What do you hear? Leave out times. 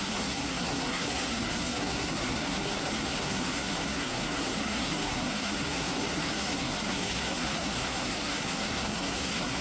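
Waterfall: the steady rush of water pouring over a rock ledge into a pool.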